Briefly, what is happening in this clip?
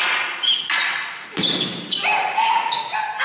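Wooden quarterstaffs clacking against each other and knocking on the stage floor during a staged fight, several sharp strikes at uneven intervals, with short vocal cries from the fighters in between.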